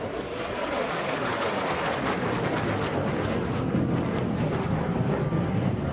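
MiG-17PF jet fighter's afterburning Klimov VK-1F turbojet roaring past on afterburner. The roar swells about half a second in, with some crackle in the middle, and deepens toward the end as the jet passes and climbs away.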